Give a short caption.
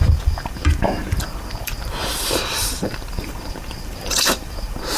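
Spicy instant noodles being slurped and chewed close to the microphone. Scattered sharp clicks run through it.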